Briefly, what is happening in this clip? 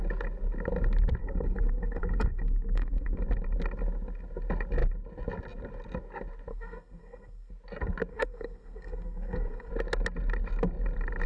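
Off-road motorcycle engine running at low trail speed, with frequent knocks and rattles from the bike bouncing over loose rock.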